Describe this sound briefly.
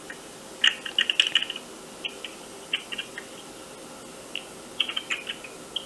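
Computer keyboard typing heard faintly through a phone's speaker: irregular runs of light clicks.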